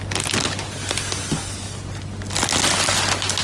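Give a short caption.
Plastic packaging bags crinkling as they are handled, in three spells of crackling with short pauses between.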